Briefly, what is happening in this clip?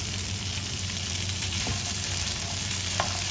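Boiled black chickpeas (kala chana) sizzling as they fry in hot oil in a non-stick frying pan, a steady hiss throughout. A few short clicks of the spatula against the pan as they are stirred.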